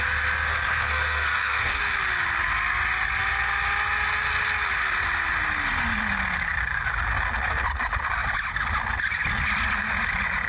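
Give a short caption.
Losi Mini-T electric RC truck heard on board: its motor and gears whine, rising and falling in pitch with the throttle, over a steady rush of road noise.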